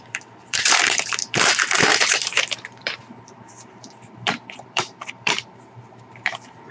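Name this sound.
card pack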